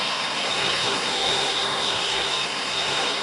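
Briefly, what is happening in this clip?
Graphite handheld belt sander running steadily, its abrasive belt rubbing across a pine board with a steady motor whine.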